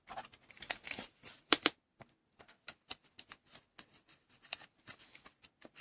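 A sleeved trading card being slid into a rigid plastic toploader: an irregular run of small plastic clicks and scrapes, the loudest about one and two seconds in.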